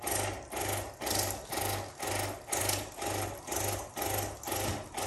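Waterpik countertop water flosser running in massage mode: the pump's hum and the water jet pulse on and off in a steady rhythm, about two pulses a second, as the jet sprays between teeth and gums.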